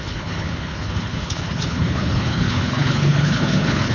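A motor vehicle's engine passing in the street, a low rumble that grows louder through the middle and eases off slightly near the end.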